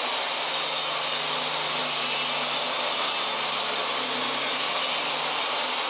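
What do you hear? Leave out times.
Portable table saw running and ripping pallet boards into narrow strips: a steady loud whine of blade and motor whose pitch dips slightly and recovers as the wood is fed through.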